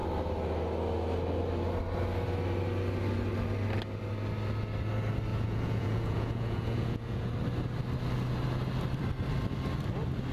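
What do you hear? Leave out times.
Kawasaki Z motorcycle engine being ridden at road speed.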